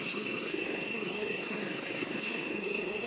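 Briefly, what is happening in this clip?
Forest ambience.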